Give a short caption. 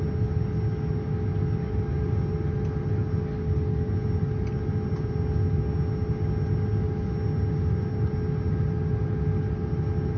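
Steady in-flight cabin noise of a Boeing 787: a constant low rumble of airflow and engines with a steady hum tone over it.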